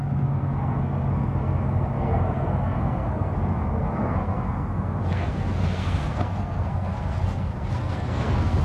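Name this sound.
ambient noise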